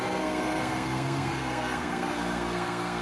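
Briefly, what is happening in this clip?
Small boat's outboard motor running under way.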